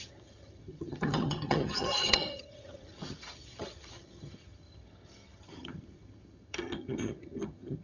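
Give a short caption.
Irregular clicks, clinks and short scrapes of metal tooling being handled at a stopped wood lathe, as the tailstock drill chuck and bit are swapped for a live centre. The sounds come in bunches.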